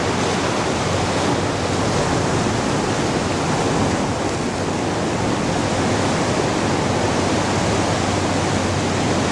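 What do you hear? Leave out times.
Ocean surf breaking on rocks and sand, a loud, steady rushing wash that swells gently now and then.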